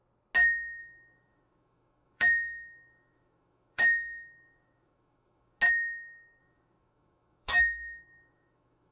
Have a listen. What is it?
Sound effects > Objects / House appliances
FOODGware-Blue Snowball Microphone, CU Glass Toasts, Single Dings Nicholas Judy TDC
Single glass toast dings. 'Cheers!'.